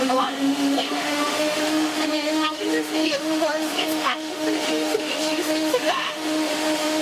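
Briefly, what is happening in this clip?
A blender motor running steadily.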